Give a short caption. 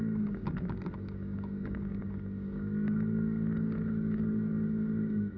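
Motorcycle engine running at a steady cruising note.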